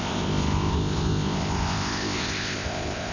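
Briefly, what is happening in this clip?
A catamaran's motor running steadily under way, an even low drone over a steady rushing noise.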